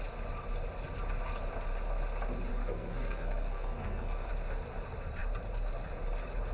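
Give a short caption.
Underwater sound at a bottom-trawl otter board being towed at 55 m depth: a steady rushing water-flow noise over a low rumble, with continual crackling and scraping. Sharp clicks and knocks come thickest in the later part.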